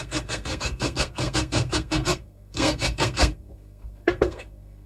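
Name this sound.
hacksaw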